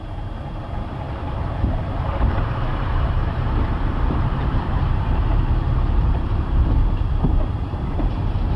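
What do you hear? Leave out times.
Steady running noise of a narrow-gauge train.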